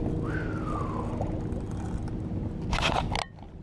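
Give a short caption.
A steady low hum over faint water and wind noise from a kayak on open water.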